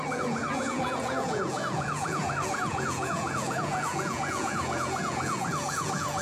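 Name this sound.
siren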